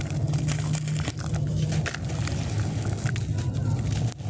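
Dry red sand-cement chunks crumbled between the fingers, with a dense run of fine crackles as grit and crumbs fall into a bowl of water. A steady low hum runs underneath.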